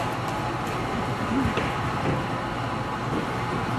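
Steady crowd noise in a large gymnasium as an audience gets to its feet: shuffling and low background voices, with no single sound standing out.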